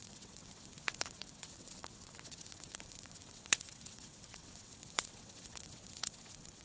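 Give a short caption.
Wood fire crackling in a fireplace.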